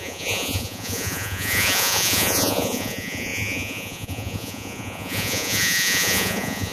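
Brushless electric motor of an HSP 94701 Wolverine 1/10 RC monster truck whining as the truck speeds up and slows, with its tyres spraying through standing water in bursts of hiss. The whine rises and falls steeply about one and a half seconds in, then holds steady twice.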